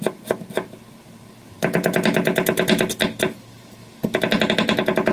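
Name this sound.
knife chopping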